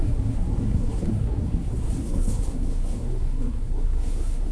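Mercedes-Benz Citaro C2 G articulated bus with its OM936 six-cylinder diesel running, heard from inside the passenger cabin as a steady low rumble.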